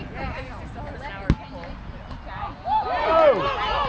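Players and onlookers talking and calling out across an open field, louder near the end, with one sharp knock about one and a half seconds in.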